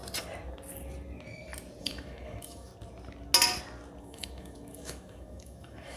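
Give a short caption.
Close-miked eating sounds from a person eating rice and curry by hand: faint chewing and wet mouth smacks as fingers go into the mouth, with fingers scraping a steel plate.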